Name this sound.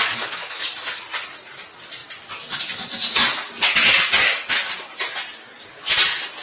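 plastic wrap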